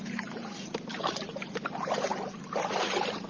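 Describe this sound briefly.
Irregular scuffs and rustles of someone walking through roadside grass and weeds, over a steady low hum.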